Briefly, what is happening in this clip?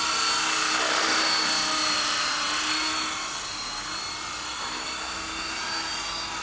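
E-sky Belt-CP electric radio-controlled helicopter in flight: a steady high motor and gear whine over the whir of its rotor blades.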